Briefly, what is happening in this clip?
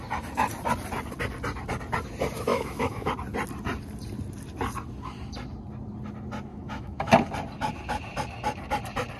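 Golden retriever panting hard.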